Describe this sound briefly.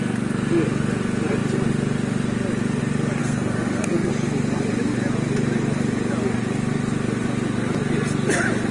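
A steady engine hum with a slight regular pulse, under the indistinct voices of a crowd, with a few faint clicks.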